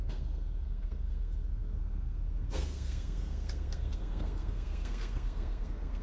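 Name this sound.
bus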